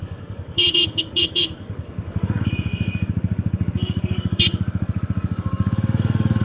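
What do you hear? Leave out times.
Motorcycle engine running under way.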